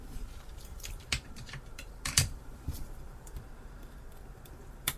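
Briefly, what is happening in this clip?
Small flush-cut side cutters snipping excess component leads off the solder side of a circuit board: a string of sharp clicks at uneven intervals.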